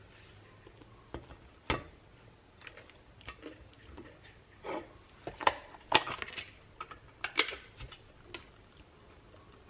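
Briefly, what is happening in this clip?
Scattered light clicks, knocks and clinks of toasted bagel halves and a cream cheese tub being handled on a ceramic plate.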